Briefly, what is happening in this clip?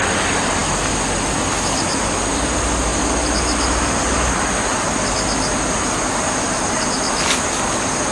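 Insects chirring, crickets by their sound: two steady high-pitched trills.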